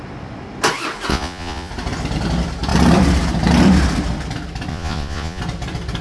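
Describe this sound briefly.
2003 Harley-Davidson Heritage Softail's Twin Cam 88B V-twin being started: a click.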